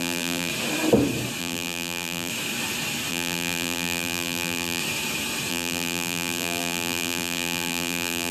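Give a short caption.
Large band sawmill blade running and cutting lengthwise through a big log, a steady hissing noise.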